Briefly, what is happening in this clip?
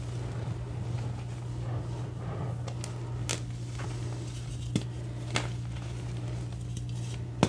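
Hands squeezing and crushing crumbly reformed gym chalk powder, the clumps giving a soft crunching with sharp crisp snaps scattered throughout. A steady low hum runs underneath.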